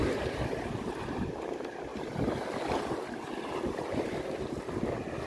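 Wind gusting over the microphone with small waves washing onto a sandy beach: a steady rushing noise with irregular low buffeting.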